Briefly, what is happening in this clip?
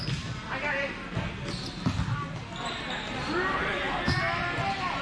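Indoor volleyball match in a large, echoing gym: a ball struck with sharp smacks several times, over a steady din of players and spectators calling out.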